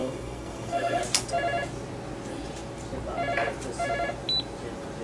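DF750K DESFire/Mifare card reader with metal keypad beeping: two short double beeps about two and a half seconds apart, with a sharp click between the beeps of the first pair.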